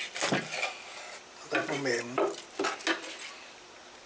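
Kitchen knife cutting a flounder on a wooden cutting board: a handful of sharp knocks and scrapes as the blade works through the fish and meets the board.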